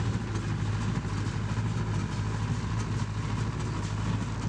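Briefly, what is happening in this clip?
Ursus C-360 tractor's four-cylinder diesel engine running steadily under load, driving a Sipma Z224 small square baler, with the baler's pickup and plunger clattering as it takes in and presses straw.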